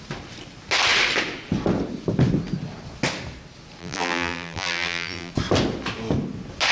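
Batting practice: a series of sharp cracks and thuds, one every second or two, as a baseball bat strikes pitched balls. Each crack rings briefly in the large indoor cage.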